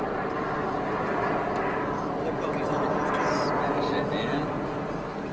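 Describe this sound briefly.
A boat's motor runs steadily at slow-trolling speed with a low hum.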